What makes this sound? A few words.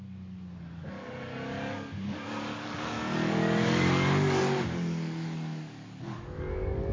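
car engine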